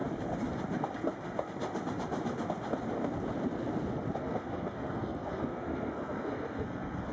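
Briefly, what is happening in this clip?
Passenger coaches of a steam-hauled train running at speed, their wheels clattering over the rails, with wind rushing past the open carriage window.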